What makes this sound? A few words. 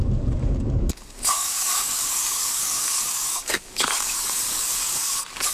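bug spray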